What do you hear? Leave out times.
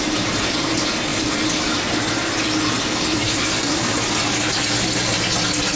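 Water running in a thin steady stream from a water dispenser's spout into a stainless steel dog bowl.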